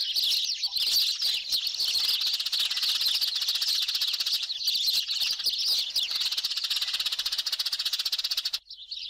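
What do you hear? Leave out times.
Many sparrows chirping together in a dense, continuous chatter.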